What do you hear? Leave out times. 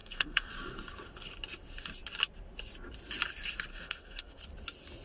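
A sheet of A4 paper being folded by hand, crinkling and rustling as fingers lift an edge, reverse its creases and press the folds flat. It comes as soft, irregular crackles and scratches.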